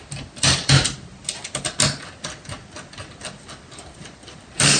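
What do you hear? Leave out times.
Scattered sharp clicks and taps of a precision screwdriver on the CPU heat sink screws of a Dell Latitude E6510 laptop as the heat sink is screwed down.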